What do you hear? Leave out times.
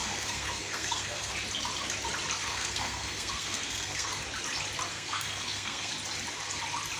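Water trickling and dripping steadily in a paludarium, lots of small irregular drips, over a faint steady low hum.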